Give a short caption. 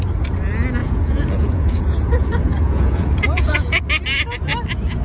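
Steady low road and engine rumble inside a moving car's cabin.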